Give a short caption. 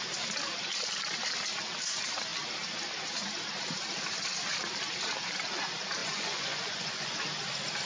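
Outdoor forest background.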